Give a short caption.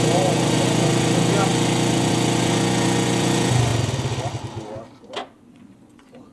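Motor scooter engine idling steadily.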